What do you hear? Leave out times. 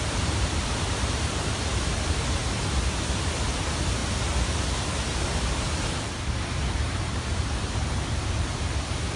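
Waterfall in heavy flow.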